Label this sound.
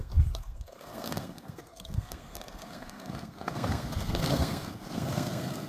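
goat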